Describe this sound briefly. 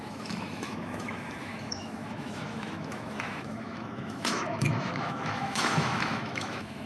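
Badminton rackets striking a shuttlecock during a rally.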